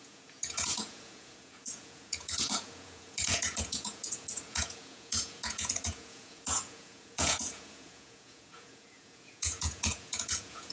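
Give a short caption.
Typing on a computer keyboard: short runs of rapid keystrokes broken by brief pauses.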